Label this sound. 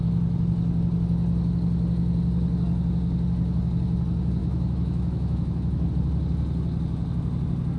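train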